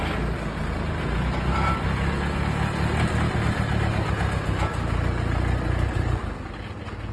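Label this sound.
combine harvester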